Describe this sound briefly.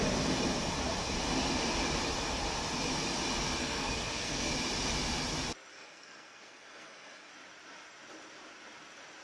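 Electric locomotive hauling passenger coaches passing close.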